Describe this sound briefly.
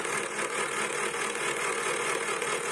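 Homemade CNC machine's spindle driving a 6 mm two-flute flat end mill, running steadily as it cuts a turning wooden blank into a sphere.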